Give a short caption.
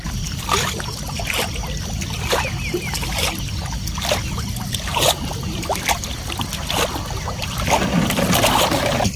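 Small wooden rowboat being rowed: repeated wooden knocks of the oar working in its rope-lashed oarlock.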